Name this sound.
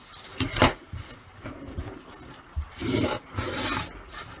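pen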